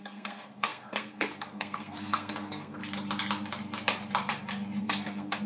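Irregular light clicks and taps of hair dye being mixed, the mixing tool knocking against its container, over a faint steady hum.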